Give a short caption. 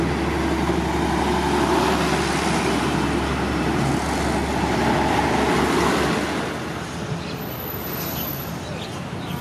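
Railway passenger coaches rolling past close by, their wheels and running gear making a loud, steady running noise with a low hum.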